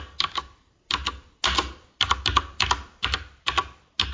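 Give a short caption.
Typing on a Cooler Master mechanical keyboard.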